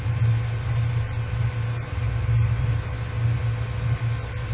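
A steady low hum that wavers slightly in strength, with a faint even hiss behind it.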